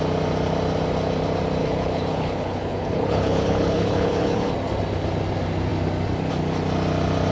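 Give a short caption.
2021 Yamaha MT-07's 689 cc parallel-twin engine running through its stock exhaust while riding.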